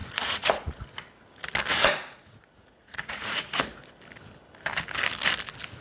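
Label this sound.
food preparation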